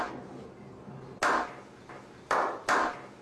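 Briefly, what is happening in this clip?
A slow clap by a small group.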